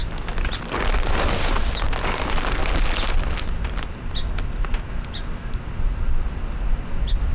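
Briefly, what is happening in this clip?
Rustling and crinkling of a large plastic bag of garden soil being handled, with soil scooped and scraped out of it by hand.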